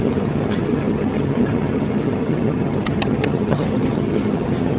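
Steady low hum of a ship's machinery, a droning tone under an even rumble. A few light clicks come about three seconds in.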